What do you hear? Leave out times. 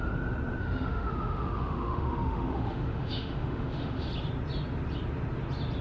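Emergency vehicle siren wailing.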